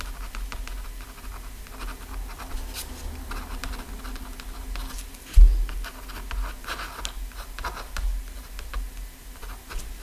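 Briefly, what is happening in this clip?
Pen scratching across paper in many short, quick drawing strokes.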